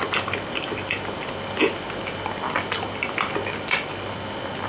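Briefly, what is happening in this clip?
A person chewing a mouthful of soft hamburger steak with mouth closed: faint, irregular wet mouth clicks, a few of them louder.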